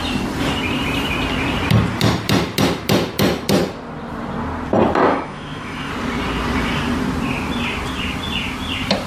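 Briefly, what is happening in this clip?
A hammer tapping on metal parts of an old Pickering steam engine governor.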